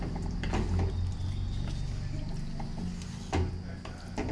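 Wooden spatula stirring thick paneer-and-mushroom gravy in an aluminium kadai, with a few short knocks of the spatula against the pan over a steady low hum.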